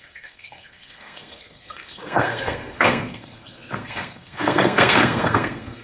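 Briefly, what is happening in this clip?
Dripping water in an old lead-mine passage.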